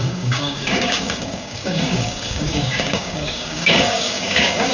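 Pork belly slices sizzling on the grate of a charcoal kettle grill over direct embers, with a few light clicks of metal tongs on the grate. About four seconds in, a sharp metallic clack as the tongs turn a slice, and the sizzle gets louder.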